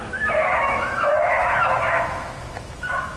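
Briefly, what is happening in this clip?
A pack of beagles baying on a rabbit's trail, many voices overlapping in a continuous chorus.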